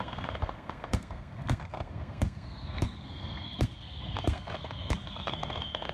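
Aerial firework shells bursting: a rapid, irregular string of sharp bangs, several a second at times, over a continuous low rumble. Twice a drawn-out high hiss runs for a few seconds, falling slightly in pitch.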